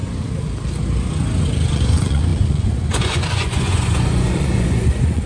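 A small engine, likely a motorbike, running close by amid street noise, with a short burst of hiss a little over two and a half seconds in.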